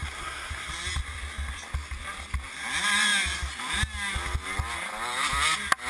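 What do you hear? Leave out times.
Motocross bike engine revving hard, its pitch climbing and dropping again and again as the rider accelerates, shifts and brakes, with heavy wind buffeting on the helmet-camera microphone.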